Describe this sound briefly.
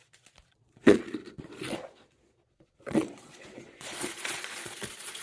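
Plastic bags and plastic air-pillow packing crinkling in irregular bursts as they are handled, with a few sharp thumps of packages being moved or set down.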